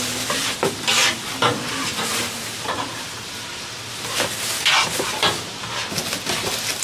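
Stir-fried rice noodles sizzling on a flat-top griddle, a steady hiss, with a metal spatula scraping and clinking on the hot plate several times; the loudest scrape comes about four and a half seconds in.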